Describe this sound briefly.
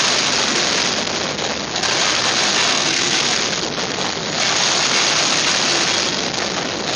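Freight cars rolling past close by.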